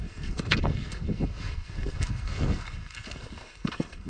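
Footsteps on a rocky trail: boots scuffing and crunching on stone and grit, with several sharp clicks of trekking-pole tips striking rock, over a low, uneven wind rumble on the microphone.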